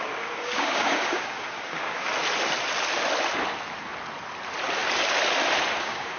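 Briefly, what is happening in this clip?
Small waves washing in over a pebble shore.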